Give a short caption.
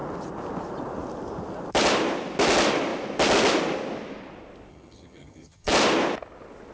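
Battle gunfire.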